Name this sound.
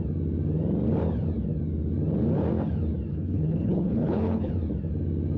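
motorcycle engine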